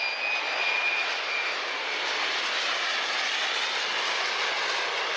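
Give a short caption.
Military fighter jet engines in several cuts. First a pair of F-35A Lightning IIs on landing approach.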